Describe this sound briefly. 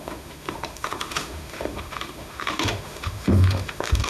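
Border collie crunching and chewing a crumbly dog birthday cake, with irregular crunches and clicks of its teeth.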